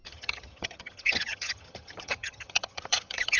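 A mountain bike being handled and loaded into a van: faint, irregular light clicks and rattles, with a couple of brief squeaks.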